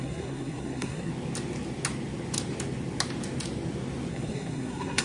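Light, irregular clicks and ticks of a small precision screwdriver working the screws out of a laptop motherboard, metal tip against the screw heads.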